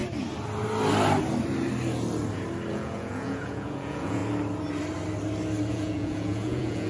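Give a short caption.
Several dirt-track stock cars racing around the oval, their engines rising and falling in pitch as they accelerate and lift off for the turns.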